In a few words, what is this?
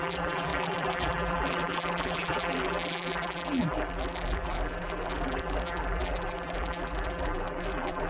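ambient noise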